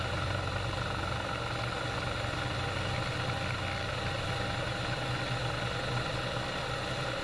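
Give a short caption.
Bell 430 helicopter's twin turboshaft engines and rotor running steadily: a constant drone with steady whining tones that does not change pitch or level.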